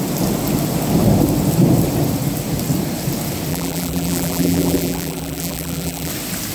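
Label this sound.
thunder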